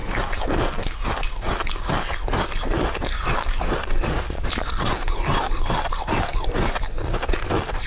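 Frozen milk ice coated in green powder being bitten and chewed: a quick run of crisp crunches, several a second.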